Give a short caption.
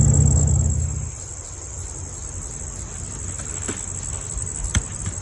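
Steady high-pitched chirring of an insect chorus.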